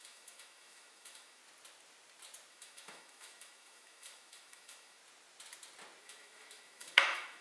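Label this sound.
wood fire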